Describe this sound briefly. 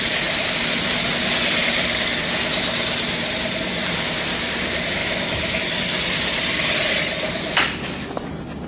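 WowWee Dragonfly RC ornithopter in flight.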